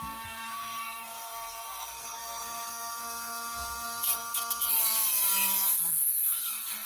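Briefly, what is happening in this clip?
Ferrex cordless Dremel-style rotary tool switched on, its small motor spinning up to a steady high whine.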